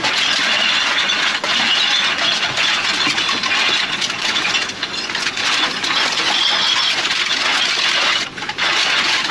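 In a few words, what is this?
plastic bags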